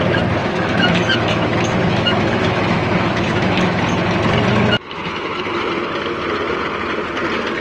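Eicher tractor's diesel engine running steadily while its front-mounted reaper cuts standing wheat. The sound breaks off abruptly about four and a half seconds in and carries straight on.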